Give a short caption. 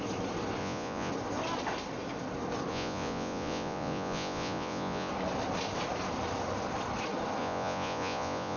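Tram running along street track, heard from inside the car: a steady rumble of wheels on rails with a droning hum, broken by frequent clicks of rail joints.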